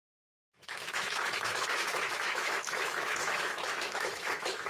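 Audience applauding, coming in suddenly about a second in and cutting off shortly before the end.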